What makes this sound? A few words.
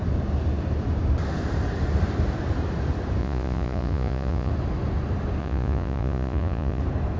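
ambient rumble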